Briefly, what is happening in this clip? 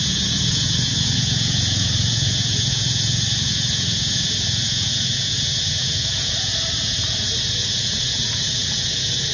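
Steady, high-pitched chorus of insects, unchanging throughout.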